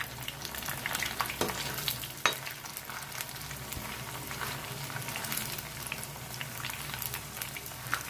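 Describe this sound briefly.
Thin-cut French fries deep-frying in hot oil in a wok.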